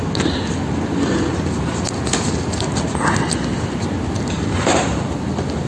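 A few faint, sharp clicks and small knocks of handling over a quiet background, the strongest near the end, as the microphone's 3.5 mm plug is being connected to a phone.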